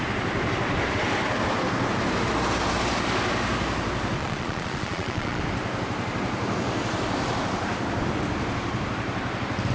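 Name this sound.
scooter engine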